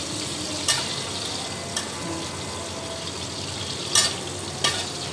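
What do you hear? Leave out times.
Squid rings and curry leaves deep-frying in hot oil in a metal wok, with a steady sizzle. A metal spatula scrapes and clicks against the wok several times as it stirs them.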